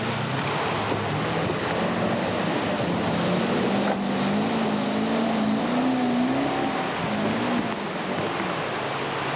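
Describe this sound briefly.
An off-road 4x4's engine running hard, its revs rising and falling again and again over a steady rushing noise.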